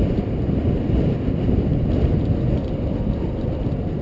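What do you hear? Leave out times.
Wind buffeting a bicycle-mounted camera's microphone during a downhill road descent, a steady low rumble with no pauses.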